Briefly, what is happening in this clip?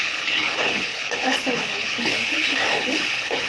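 Chicken curry sizzling in a pan while it is stirred, the spoon knocking and scraping against the pan over and over.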